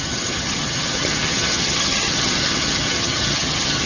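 Curry paste of garlic, curry powder and turmeric sautéing slowly in hot oil in a pot: a low, steady sizzle.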